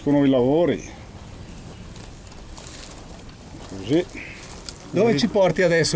Valdidentro SO, Italia - shepherd presentation
Bormio, Province of Sondrio, Italy